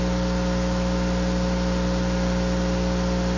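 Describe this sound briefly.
Steady electrical hum with hiss on an otherwise empty sound channel, made of several steady tones stacked together.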